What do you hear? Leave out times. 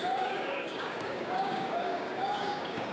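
Basketball being dribbled on a hardwood gym floor amid steady crowd voices, echoing in a large gym.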